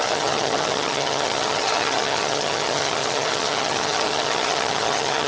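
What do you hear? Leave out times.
GM-550 straight-line carton packing machine running at speed: a steady, dense mechanical clatter with a constant hum underneath.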